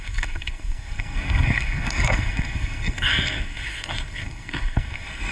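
Skis sliding and scraping over snow, with scattered short clicks and knocks and a steady low rumble.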